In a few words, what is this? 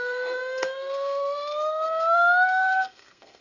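human voice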